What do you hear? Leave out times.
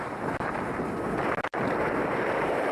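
Wind rushing over a head-mounted camera's microphone together with skis hissing and scraping over snow, swelling and easing in waves as the skier links turns down the slope. A couple of brief knocks stand out about a quarter and half way through.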